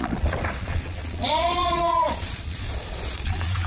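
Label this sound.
calf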